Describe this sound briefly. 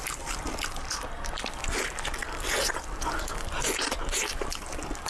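Close-up eating sounds: biting into and chewing glazed roasted meat, a dense run of wet clicks and crackles that goes on throughout.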